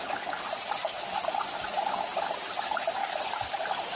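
Small mountain creek trickling and babbling over rocks, a steady flow.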